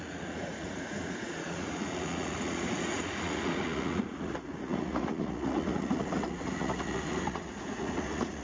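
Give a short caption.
SA109 diesel railbus pulling out and passing close by, its engine running and growing louder as it nears.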